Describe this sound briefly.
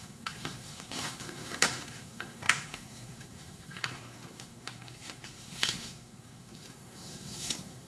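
A sheet of paper being folded and creased by hand into a paper airplane.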